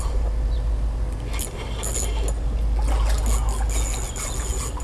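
A spinning reel being cranked as a hooked black drum is brought up and splashes at the water's surface, with a steady low rumble underneath.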